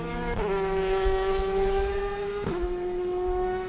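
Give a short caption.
Several endurance race cars pass one after another, their engines revving.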